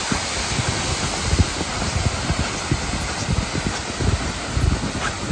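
Plastic sled loaded with ice-fishing gear hissing as it slides over packed snow on a trail, with irregular soft thuds of footsteps in the snow.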